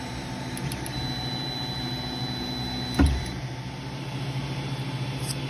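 Ender 3 Pro 3D printer's cooling fans running with a steady hum, with a thin high whine from about one to three and a half seconds in. A single knock just after three seconds, and the sound fades out at the very end.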